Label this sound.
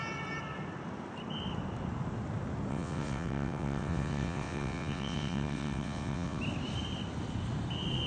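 siren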